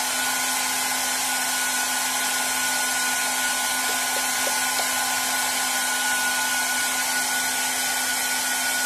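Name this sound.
hair dryer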